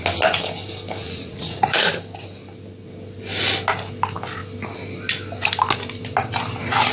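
Plastic spoon stirring thin raita in a steel bowl, knocking and scraping against the metal side. The sharpest knock comes about one and a half seconds in, with lighter clicks through the second half.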